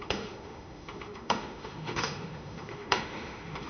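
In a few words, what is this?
spoon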